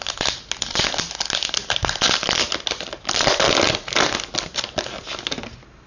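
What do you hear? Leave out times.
Wrapper of a baseball card pack being torn open and crinkled by hand.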